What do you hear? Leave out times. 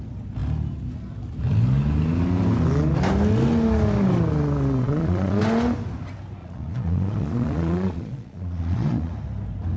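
Demolition derby minivan engines revving up and down as the vans accelerate and turn.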